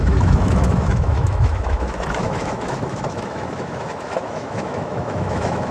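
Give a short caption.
Electric golf cart driving over a gravel road: a steady rush of tyre crunch and road noise.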